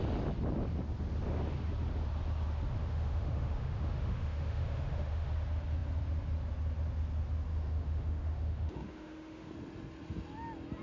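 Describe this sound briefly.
A motorboat underway.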